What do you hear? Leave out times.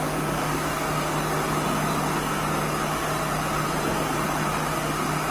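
Steady mechanical hum: an even hiss with a constant low drone, unchanging throughout.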